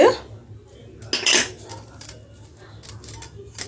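Stainless steel kitchenware clanking once, sharply, about one and a half seconds in. Near the end come light, rapid clicks and rustling as a hand mixes corn kernels and flour in a stainless steel bowl.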